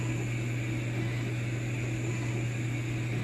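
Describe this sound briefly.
Longer Ray 5 10 W diode laser engraver running: a steady whir and hum from the laser module's cooling fan and the motors moving the head over the piece as it engraves.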